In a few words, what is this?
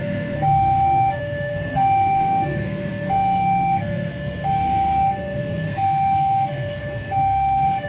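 crossing alarm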